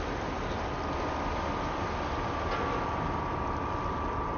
Port de Plaisance des Sablons, Saint-Malo, France - Arrival of the ferry at the Saint-Malo seaport 02
Arrival of the ferry at the Saint-Malo seaport
Nice weather, sunny, no wind, calm and quiet sea.
Recorded from the jetty with a H4n in stereo mode.
Motors from the ferry.
Machines from the ramp for passengers.
People passing by, adults and kids talking.
Ramp for passengers